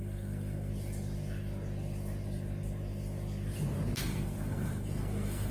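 Steady low background hum, with two sharp clicks about four seconds in and again near the end.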